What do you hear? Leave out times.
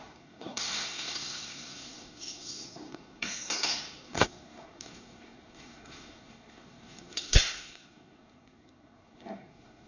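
Handling noise of stainless-steel and glass parts being fitted together: scattered clinks, taps and knocks.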